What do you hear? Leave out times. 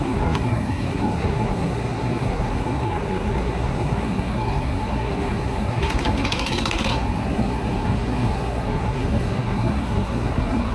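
A razor scraping over a soaped scalp during the final smoothing pass of a head shave, over a steady hum.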